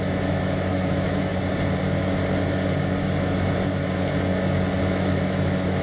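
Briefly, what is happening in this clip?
A 2014 Arctic Cat side-by-side UTV's engine running at a steady cruising speed, its pitch holding constant.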